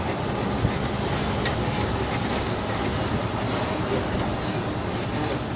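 Vehicle driving on a paved road, a steady rumble of engine and road noise heard from inside the cab, with one short knock about half a second in.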